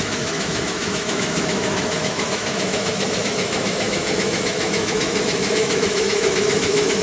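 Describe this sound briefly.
Live-steam Connor walking-beam locomotive engine running under steam, a steady mechanical running sound mixed with escaping steam.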